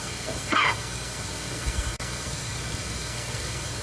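A single short cough from a person, about three-quarters of a second in, over a steady room hiss and hum.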